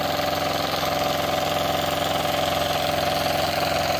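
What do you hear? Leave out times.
Wilesco D24 model steam engine running steadily, its flywheel spinning and driving the dynamo.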